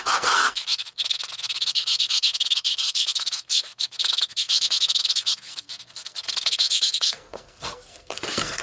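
Fine sandpaper wrapped around a model rocket body tube, with a fairing rubbed quickly back and forth against it: rapid scratchy sanding strokes that stop about three-quarters of the way through, leaving only a few faint scrapes.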